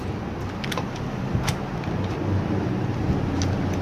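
An AW HX2002 airsoft pistol with a tactical light being pushed into a fabric drop-leg holster: several light clicks and knocks of plastic against nylon and buckles. Under it runs a steady low engine-like rumble that grows a little louder after the middle.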